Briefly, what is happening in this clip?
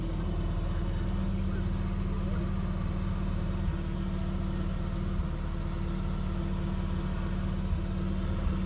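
Mahindra CJ3B jeep's engine running as the jeep drives slowly, its pitch rising and falling a few times with the throttle.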